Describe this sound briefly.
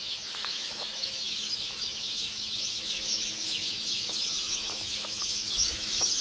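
Outdoor rural ambience of many birds chirping in a dense, steady chorus, with a few short calls and a faint steady low hum underneath.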